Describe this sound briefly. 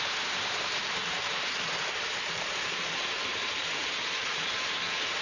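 HO-scale model train running on the layout: the steady whirring rattle of the Roco DB BR 225 locomotive's motor and the wheels rolling on the track.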